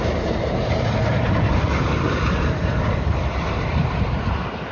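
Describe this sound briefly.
GO Transit bilevel commuter train passing on diesel power.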